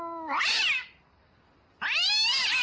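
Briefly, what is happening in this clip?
Domestic cat caterwauling: a string of loud, drawn-out yowls, one long wavering call and several shorter calls that rise and fall in pitch. These are the calls of a cat seeking a mate.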